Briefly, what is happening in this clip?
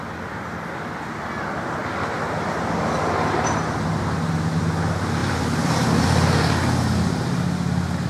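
A motor vehicle passing.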